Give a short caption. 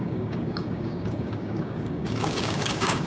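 A white takeout food bag crinkling and rustling as a hand rummages in it and lifts it.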